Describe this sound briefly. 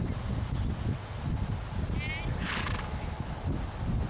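Wind buffeting the microphone in uneven gusts of low rumble.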